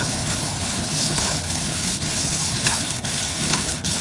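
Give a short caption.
Pork slices and onion frying in a non-stick frying pan, with a steady sizzle and occasional clicks of wooden chopsticks against the pan.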